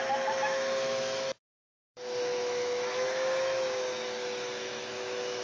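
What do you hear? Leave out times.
Vacuum cleaner running steadily with a constant whine, sucking the air out of a large plastic bag that encloses a person.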